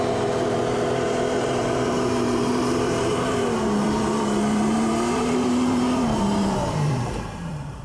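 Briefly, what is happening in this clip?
A 1964 Unimog's turbo diesel engine working hard on a steep muddy climb.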